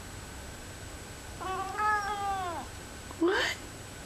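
Lynx point Siamese cat vocalizing at the leaves it is watching: one drawn-out meow that falls in pitch at its end, then about a second later a short, louder call that rises sharply in pitch.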